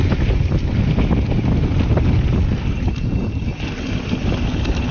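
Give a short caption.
Mountain bike descending a dirt trail at speed: wind rushes steadily over the camera's microphone, with sharp knocks and rattles from the bike as it runs over bumps.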